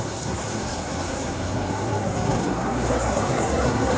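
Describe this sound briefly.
Car engine and road noise heard from inside the cabin.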